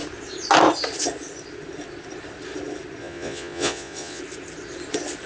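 Gloved hands handling a camshaft and its sealing rings on a workbench: one sharp knock of metal parts near the start, then a few faint clicks and light handling noises.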